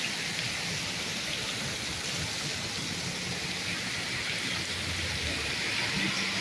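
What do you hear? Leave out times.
Heavy, torrential rain pouring down in a steady hiss.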